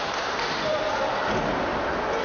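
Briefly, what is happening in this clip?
Celluloid table tennis ball clicking off bats and the table in a rally: a few sharp, irregular clicks, over steady crowd chatter.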